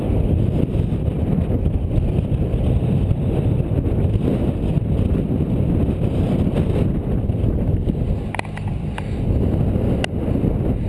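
Wind buffeting the microphone of a camera on a road bicycle ridden at speed, a steady low rushing. A few sharp clicks come a little over eight seconds in and once more about ten seconds in.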